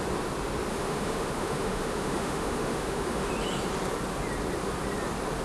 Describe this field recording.
strange bee-garden found in the wilderness: many beehives made in one carriage